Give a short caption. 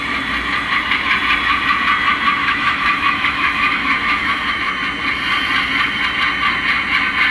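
LokSound sound decoder in an HO-scale Atlas C424 model locomotive playing the running sound of an ALCO 251 diesel engine through the model's small speaker, a steady rattly engine chug.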